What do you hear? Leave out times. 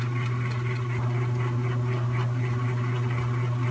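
A steady low hum that does not change, with a few faint ticks.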